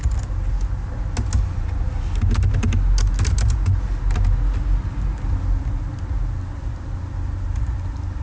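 Typing on a computer keyboard: quick runs of key clicks, thickest about two to four seconds in, then only a few scattered clicks, over a steady low rumble.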